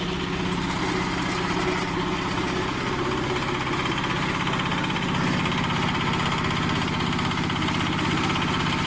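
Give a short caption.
Small engine running steadily, belt-driving a mini stone crusher, with a constant rattling and grinding of stones being fed in and crushed.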